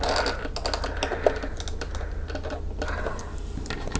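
A deck of oracle cards being shuffled by hand: a quick run of light, irregular clicks and card rustles.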